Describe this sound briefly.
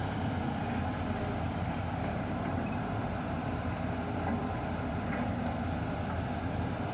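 Hitachi ZX210 excavator's diesel engine running steadily under load while digging, with a few sharp knocks as the bucket strikes rock.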